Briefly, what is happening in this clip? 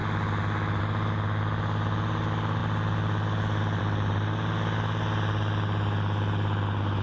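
John Deere tractor's six-cylinder diesel engine running steadily under heavy load as it drags a tractor-pulling sledge.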